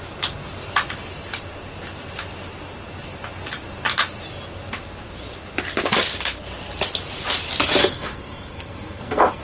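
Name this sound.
clicks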